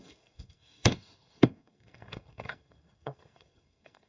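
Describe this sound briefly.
Handling noise: a series of sharp knocks and thumps.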